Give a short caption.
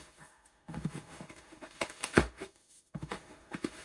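A cardboard parcel being torn open by hand.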